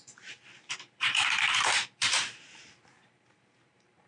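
Typing on a computer keyboard: a few scattered keystrokes, then a fast run of keys about a second in that lasts roughly a second and a half and stops before the end.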